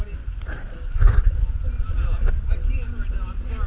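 Indistinct voices of people talking in the background over a heavy, uneven low rumble, with a louder burst about a second in.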